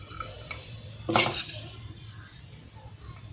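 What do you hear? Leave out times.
Steel ladle scraping and clinking against the cooking pan and a ceramic plate while cooked poha is dished out. A few separate clinks.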